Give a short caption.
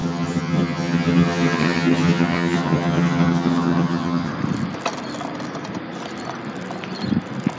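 Small wheels rolling over rough asphalt, a continuous gritty rumble that swells and fades as the ride goes on, with wind buffeting the microphone.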